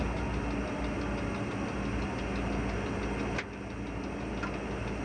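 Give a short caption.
Diesel locomotive engine running steadily, heard from inside the cab along with the rumble of the train on the rails.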